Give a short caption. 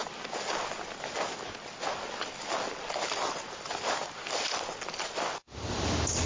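Footsteps of several people walking through tall grass and brush.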